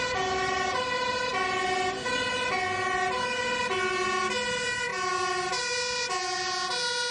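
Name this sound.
fire truck siren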